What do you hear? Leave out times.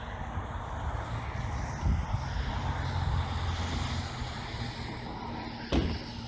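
A car driving past on the street.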